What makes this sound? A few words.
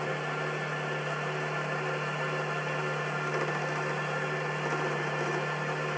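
lathe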